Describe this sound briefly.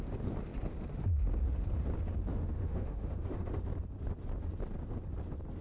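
Wind rushing over the microphone of a motorcycle at highway speed, steady and loud.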